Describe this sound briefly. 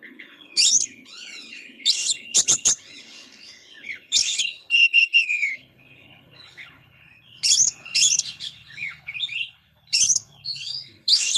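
Male oriental magpie-robin (kacer) singing persistently: varied phrases of clear gliding whistles and rapid chirps, broken by short pauses, with a few sharp clicks among them.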